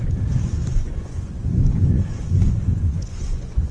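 Wind buffeting the microphone in uneven gusts, with dry grass rustling as the person carrying the camera walks through the field.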